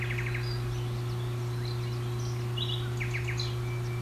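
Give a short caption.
Songbirds chirping over a steady low hum.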